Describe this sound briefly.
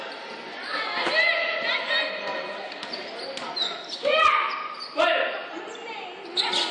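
Bare feet stamping on a hard floor as taekwondo students perform a form.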